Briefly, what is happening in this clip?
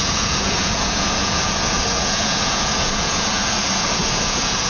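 London & South Western Railway S15 class steam locomotive No. 506 running light slowly past at close range, with a steady hiss of steam.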